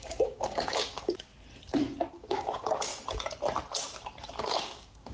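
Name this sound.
slime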